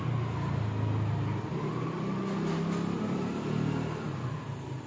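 A motor vehicle engine running, swelling soon after the start and fading near the end, with a faint whine that wavers up and down in pitch.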